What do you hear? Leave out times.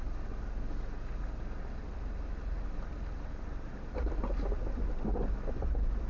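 A 4x4's engine running at low speed, heard from inside the cab as the vehicle crawls over rock and climbs out of a river crossing.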